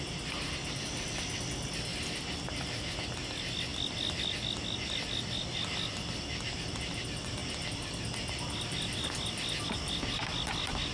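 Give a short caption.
Night insects trilling in a fast, high-pitched pulsed chirp.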